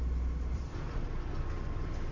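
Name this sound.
truck engine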